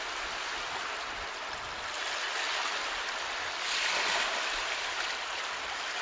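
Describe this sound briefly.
Small sea waves breaking and washing up a sand beach.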